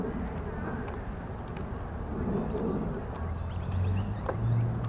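A low buzzing hum that grows louder about three and a half seconds in and steps up slightly in pitch near the end, over a steady rumble on the microphone, with a few faint high chirps.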